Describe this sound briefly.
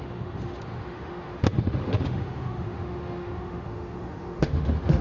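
Japanese star mine fireworks barrage: volleys of aerial shells bursting.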